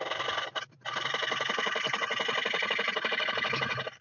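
Jeweller's piercing saw cutting into a thin metal ring strip: quick, even back-and-forth rasping strokes, with a brief pause about a second in before sawing resumes.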